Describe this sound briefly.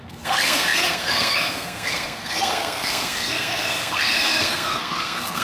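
Traxxas RC truck's electric motor whining up and down in pitch with the throttle while its tyres squeal as it drifts on smooth concrete.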